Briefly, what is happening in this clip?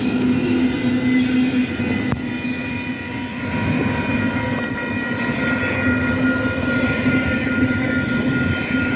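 Double-stack intermodal freight train rolling past, its cars clattering steadily along the rails.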